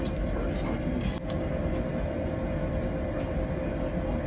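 Steady cockpit noise of an Airbus A220 on the ground: an even low rumble and hiss from the running aircraft, with a few faint clicks.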